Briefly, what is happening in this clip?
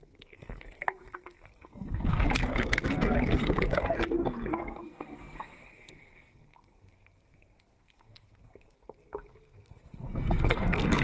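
Scuba diver's exhaled bubbles rushing out of the regulator underwater.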